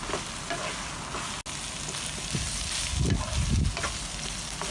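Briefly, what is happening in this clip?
Cubed eggplant sizzling in hot oil in a pan, stirred with a wooden spatula that scrapes and knocks against the pan now and then.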